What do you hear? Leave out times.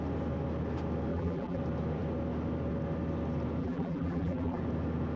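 Steady cabin drone of an Airbus A321 climbing out, heard inside the cabin by the wing: a constant rush of air and engine noise with a few steady humming tones.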